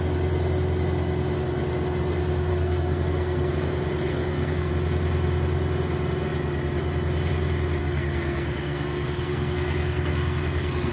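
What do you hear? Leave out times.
John Deere 755 compact tractor's three-cylinder diesel engine running steadily under load while it drives a rear-mounted finish mower through tall grass. The sound swells and eases slightly as the tractor moves.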